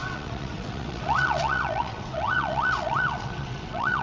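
A vehicle siren going in short bursts of quick rising-and-falling wails, about three sweeps a second, in three groups with short gaps, over a steady low traffic rumble.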